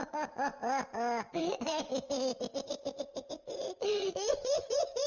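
Stage actors' performed laughter: a long run of rhythmic 'ha-ha' pulses, about five a second, turning into a wavering, held laugh in the middle and pulsing again near the end.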